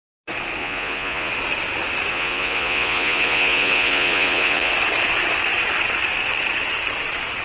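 Waterfall: steady rushing, hissing water. It cuts in abruptly about half a second in, after a moment of silence.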